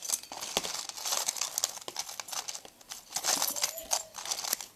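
Crinkling and rustling of a plastic bag being handled, with many small sharp clicks, as a piece of jewellery is taken out of its packaging.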